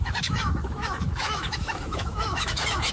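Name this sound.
gull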